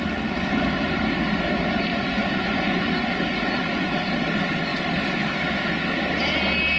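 Steady mechanical running of an approaching train, a drone with several held tones. A brief high-pitched tone comes near the end.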